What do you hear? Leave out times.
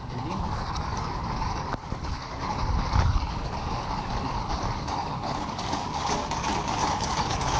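Hooves of a large troop of ridden horses clip-clopping on a paved road as the column walks past, many hoofbeats overlapping without a single beat.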